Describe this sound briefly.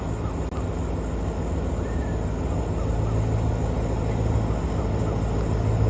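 Alsthom diesel-electric locomotive No. 4420 drawing slowly closer with a passenger train, its engine a steady low hum that grows gradually louder as it approaches.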